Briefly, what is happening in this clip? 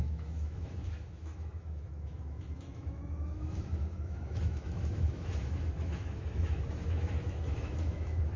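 Low-floor electric city bus heard from inside the cabin.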